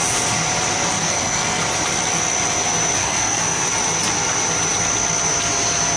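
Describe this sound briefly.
Snack-food extruder line running: a steady mechanical drone with a constant high-pitched whine.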